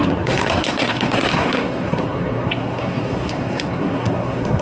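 A plastic beef jerky bag crinkling and rustling as it is handled, dense for about the first two seconds, then only a few faint ticks.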